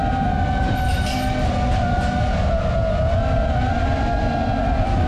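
Motors and propellers of a 3.5-inch FPV quadcopter, the Emax Babyhawk II HD, whining steadily as it flies. The pitch drifts slightly up and down with throttle, over a rough rumble of wind on the onboard microphone.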